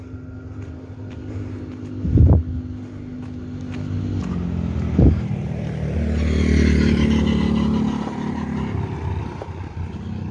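A motor vehicle's engine hums steadily, then swells into a louder pass of engine and tyre noise from about five and a half seconds in and fades as it goes by. Two short, loud thumps come before it, about three seconds apart.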